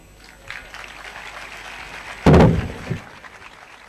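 Crowd applauding, with a single loud thump about two and a half seconds in; the clapping fades toward the end.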